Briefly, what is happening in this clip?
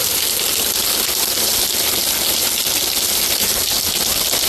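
Heavy thunderstorm rain pouring steadily, a dense patter of drops striking hard surfaces and pooled water.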